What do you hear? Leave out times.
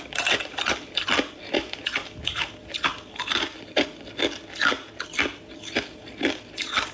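Hard ice being bitten and crunched between the teeth.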